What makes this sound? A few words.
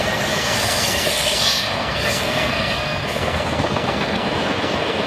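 train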